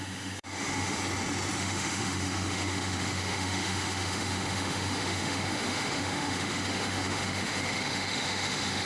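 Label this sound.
combine harvester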